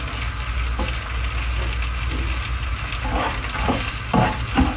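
Tinned borlotti beans with garlic and rosemary heating in a pan, sizzling faintly as a spoon stirs them, nearly heated through. Two sharp knocks of the spoon against the pan come just after four seconds in.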